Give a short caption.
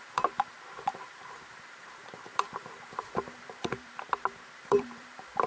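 Footsteps crunching over a beach of loose pebbles and gravel.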